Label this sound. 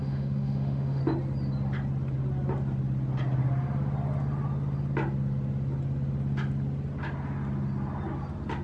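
mechanical hum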